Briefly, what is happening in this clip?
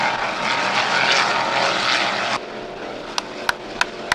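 Offshore racing powerboat engines running at speed, heard as a loud steady drone mixed with rushing noise.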